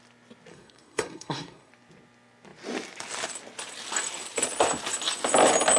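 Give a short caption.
Loose steel engine-case bolts clinking and jingling together as they are rummaged through and picked out of a bag, in irregular clusters of sharp metallic clicks, some ringing briefly.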